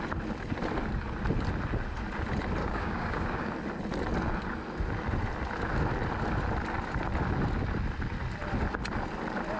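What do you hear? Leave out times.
Wind buffeting the camera microphone over the rumble and rattle of a mountain bike rolling along a rough dirt trail, with short knocks from bumps.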